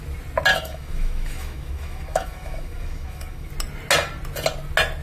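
Chopped dates and figs being tipped by hand from a bowl into a stainless steel mixer-grinder jar, giving a few short, sharp clinks and knocks against the jar. The two loudest come near the end.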